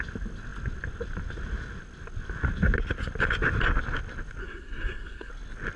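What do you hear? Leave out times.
Paddle strokes splashing and water sloshing around an inflatable stand-up paddleboard.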